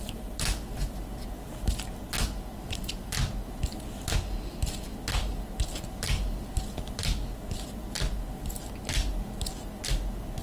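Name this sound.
trading cards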